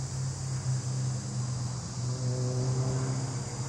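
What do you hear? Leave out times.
Circuit race car engines, growing steadily louder as a pack of cars approaches through a corner.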